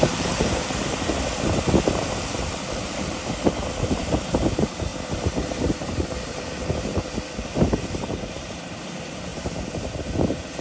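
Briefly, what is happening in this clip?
Tractor engine running as it pulls a rotary tiller through a flooded rice paddy, churning water and mud, with wind buffeting the microphone and irregular thuds throughout.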